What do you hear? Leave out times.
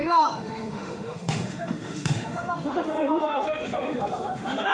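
Many overlapping voices of spectators calling and shouting.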